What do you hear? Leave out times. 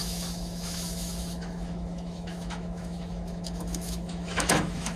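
Paper pattern pieces slid and handled on a paper-covered tabletop: faint rustles and a few light taps.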